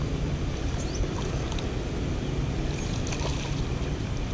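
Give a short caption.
A hooked hampala barb splashing briefly at the water's surface a few times, over a steady low rumble.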